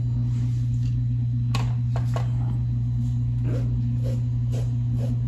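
Soft scratching of a paintbrush stroking back and forth over painted fabric, with a few sharper clicks about one and a half seconds in, over a steady low hum.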